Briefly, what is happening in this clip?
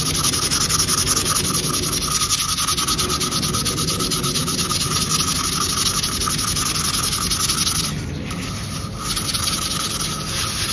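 Extra-fine 0000 steel wool scrubbed rapidly back and forth over a metal bell lubricated with WD-40, a steady rubbing scrape as light rust and grime are cleaned off.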